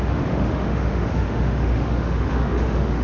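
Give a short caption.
Steady city street noise: an even, low rumble of traffic with no distinct events.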